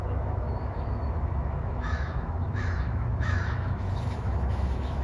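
A 44-inch Hampton Bay Carousel 2 ceiling fan running steadily with a low hum. In the middle, a bird gives three short, harsh, caw-like calls, each about two thirds of a second apart.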